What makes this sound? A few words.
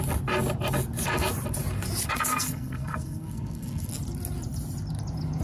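handling noise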